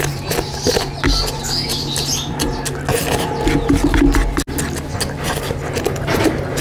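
Wet, open-mouthed chewing and lip-smacking of rice and curry eaten by hand, with squelches of oily rice and curry squeezed and mixed by fingers on the plate, in a run of short, irregular smacks and clicks.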